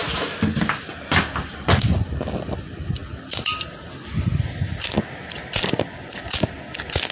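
Handling noise from a phone held right against the face: an irregular string of sharp clicks, the loudest in the second half, with low rubbing and bumping between them.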